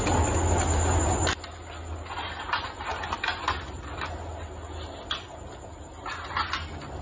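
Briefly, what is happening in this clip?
Small plastic toy doctor tools being set into a hard plastic toy case: scattered light clicks and taps at an irregular pace, over a steady low hum.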